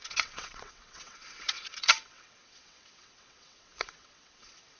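A quick run of close clicks, knocks and rattles in the first two seconds, ending in one sharp metallic snap, then a single click about four seconds in.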